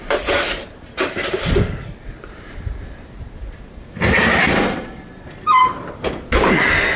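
Handling sounds of a foil-lined metal sheet pan being moved and set down on a gas stovetop: a few short scraping and rustling noises, the loudest about four seconds in with a sharp clack, and a brief squeak just after.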